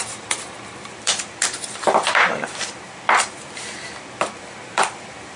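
A series of about nine light, irregular taps and knocks as a small stretched canvas and a rubber stamp are handled and set down on a work table during stamping. The sharpest tap comes about two and a half seconds in.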